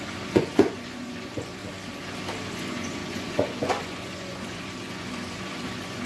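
A metal spatula scraping and clinking against an aluminium cooking pot as cooked pancit noodles are scooped out, with a few short knocks: the loudest two about half a second in, two more about three and a half seconds in. A steady low hum runs underneath.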